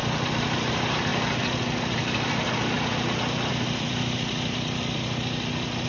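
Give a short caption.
Timbery M100 portable bandsaw mill running, its small gasoline engine holding a steady speed while the band blade saws along a log.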